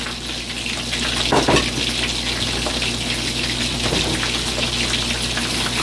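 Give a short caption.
Chicken leg quarters frying in hot oil with a steady crackling sizzle. A few sharp clanks.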